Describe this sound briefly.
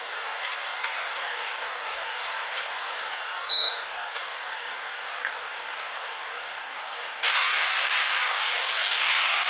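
Spaghetti, ketchup sauce and pasta water sizzling in a hot frying pan.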